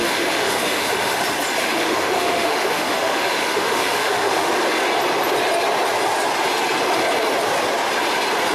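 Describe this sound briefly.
Passenger train hauled by a ChS7 DC electric locomotive passing close by: a loud, steady rolling rumble and rattle of coach wheels clattering over the rail joints.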